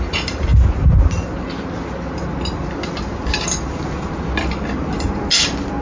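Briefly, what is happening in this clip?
Forks and spoons clinking against china plates during a meal: scattered sharp clinks.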